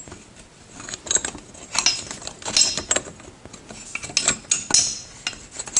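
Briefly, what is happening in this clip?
Chrome drum throne post and metal antenna mounting bracket being handled and fitted together: scattered metal clicks, taps and clinks.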